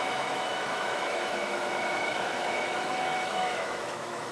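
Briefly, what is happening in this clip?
Steady hum and hiss of running machine-shop machinery.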